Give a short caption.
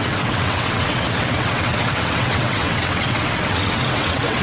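Steady outdoor ambient noise, an even hiss with no distinct event, with a few faint high chirps.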